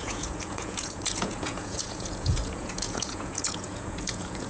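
Close-miked eating of rice and chicken curry by hand: chewing and biting mouth sounds, heard as sharp clicks at an irregular pace, a few every second.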